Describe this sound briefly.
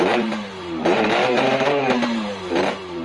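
Yamaha RX-King's two-stroke single-cylinder engine revved over and over while standing.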